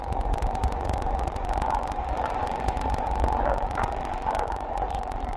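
Coast Guard surf rescue boat's engine running hard through heavy surf as a steady drone, with wind rumbling on the microphone and many small clicks of spray.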